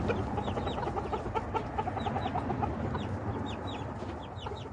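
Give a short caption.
A flock of silkie chickens clucking and chattering continuously, many birds calling at once.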